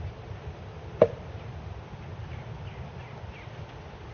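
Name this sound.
knock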